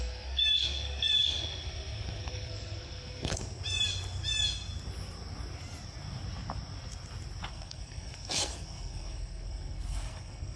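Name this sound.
bird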